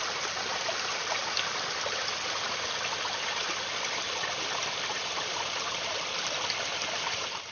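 A small mountain stream trickling and splashing over a rock slab into a shallow pool, faint and steady, stopping abruptly near the end.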